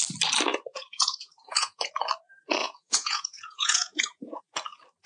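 A person chewing crispy fried chicken skin close to the microphone, with a quick, uneven run of crackly crunches.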